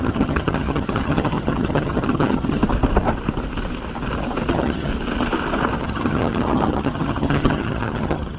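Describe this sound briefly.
Mountain bike riding down a rough dirt trail: constant rolling tyre and rumble noise, with sharp knocks and rattles as the bike hits rocks and bumps.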